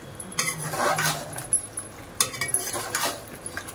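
A metal ladle scraping and clinking against the sides and bottom of a metal cooking pot in several strokes, stirring beef liver through thick masala while it fries.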